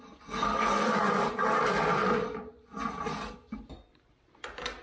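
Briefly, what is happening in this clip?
Steel square tubing and channel being handled and fitted together by hand: repeated metal clanks, knocks and scrapes, with short ringing after some of the knocks.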